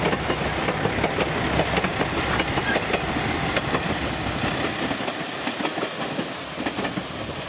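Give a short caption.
JR Shikoku 2000 series tilting diesel multiple unit, six cars, passing by: diesel engines running and wheels clicking over the rails.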